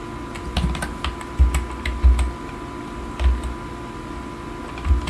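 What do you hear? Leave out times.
Computer keyboard keys and mouse buttons clicking at an irregular pace, several keystrokes landing with a low thud.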